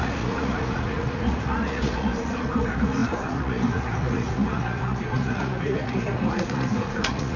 berlin, bürknerstraße: fassadenarbeiten - the city, the country & me: facade works
arbeiter auf gerüst hören radio
workers on scaffold listen to the radio
the city, the country & me: april 7, 2009